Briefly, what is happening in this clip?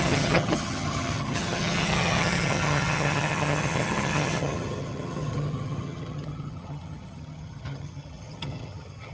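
An off-road 4x4's engine revving hard, rising and falling several times as it tries to climb out of an obstacle. The commentator blames its struggle on overinflated tyres that don't grip.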